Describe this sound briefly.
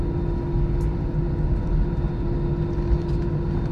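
Steady airliner cabin noise while taxiing after landing: a low rumble from the engines at idle, with several steady hums.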